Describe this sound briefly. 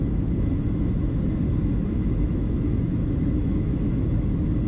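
Boeing 737-700 cabin noise in flight, heard from a window seat aft of the wing: the steady drone of the CFM56-7B engines and the airflow, with a faint steady high whine above it.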